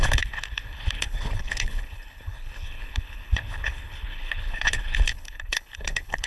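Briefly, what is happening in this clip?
Mountain bike rolling fast over a rough dirt trail: sharp, irregular knocks and clatter from the bike over a steady low rumble of wind on the microphone.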